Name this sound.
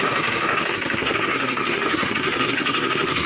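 walking tractor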